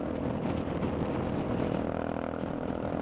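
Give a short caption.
Motorcycle engine running steadily while cruising, heard from on the bike.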